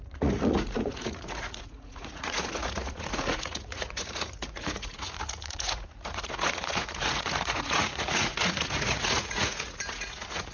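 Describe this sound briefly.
Thin plastic packaging crinkling and rustling in irregular bursts as it is pulled off new kitchen knives and a peeler, with occasional light clinks of metal utensils.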